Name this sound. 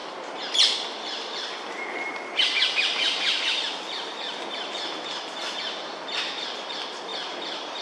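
bird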